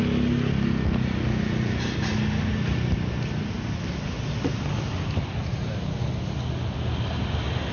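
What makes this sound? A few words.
wrench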